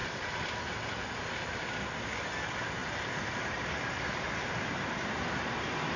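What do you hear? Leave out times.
DB class 220 (V 200) twin-engined diesel-hydraulic locomotive running under power as it hauls a long train of carriages away, engine sound and rolling stock together.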